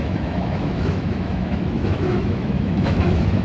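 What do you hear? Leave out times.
Freight train cars rolling past at a grade crossing: a steady rumble of steel wheels on the rails, with clacks at the rail joints.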